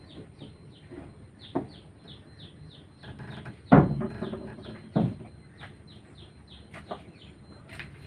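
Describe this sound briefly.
Small glazed ceramic jars knocked and set down one by one on a wooden plank table: a series of separate sharp knocks.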